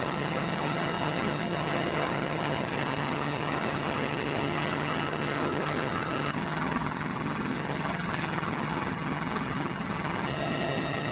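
Military helicopter running loud and steady, heard from inside the cabin with the rear ramp open: rotor noise with a steady turbine whine. About six and a half seconds in, the whine drops away and a deeper rumble takes over for a few seconds before the whine returns.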